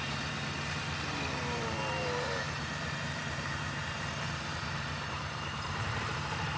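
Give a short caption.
Ferris zero-turn mower's 33 hp Caterpillar diesel running steadily under load, its 72-inch three-blade deck cutting tall, tough, dry grass.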